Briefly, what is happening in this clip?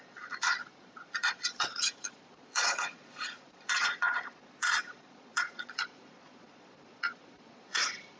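Front pointer accessory being fitted into the accessory mount on the head of a Varian TrueBeam linear accelerator: a string of irregular clicks, clinks and short scrapes.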